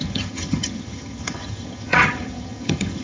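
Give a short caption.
Handling of sewing materials on a work table.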